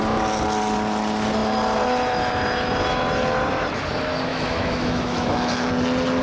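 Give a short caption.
Racing car engines on a circuit: several cars accelerating and braking through corners, their engine notes stepping up and down with gear changes and overlapping one another.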